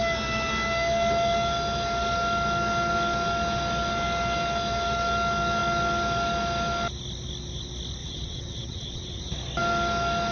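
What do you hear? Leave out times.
Small DC motor of a toy string winch whining steadily as it winds in the string and pulls a model tractor up onto a trolley, rising a little in pitch as it gets going.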